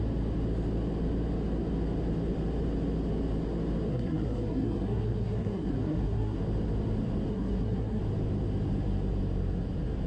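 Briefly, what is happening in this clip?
Single-engine propeller airplane's engine running steadily under heavy wind rush during the landing approach.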